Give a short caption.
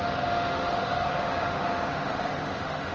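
Wilesco D24 model steam engine running steadily, its flywheel spinning and driving the dynamo.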